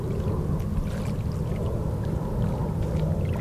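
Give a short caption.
Outdoor ambience dominated by a steady low rumble of wind on the microphone, with faint, irregular light ticks scattered through it.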